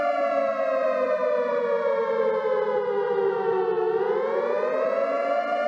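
Outdoor tornado warning siren sounding a steady chord that slowly sags in pitch for about four seconds, then climbs back up within about a second and holds steady again.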